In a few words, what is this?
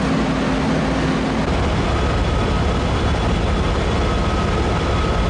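diesel locomotive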